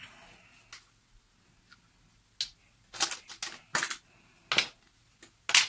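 Objects being handled close by: a short hiss near the start, then a string of sharp clicks and short rustles, the loudest near the end.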